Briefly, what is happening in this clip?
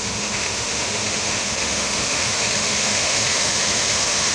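Dump truck tipping its load of sand.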